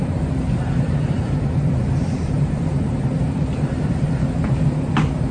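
A steady low mechanical hum, as of a running motor or fan, with one faint click near the end.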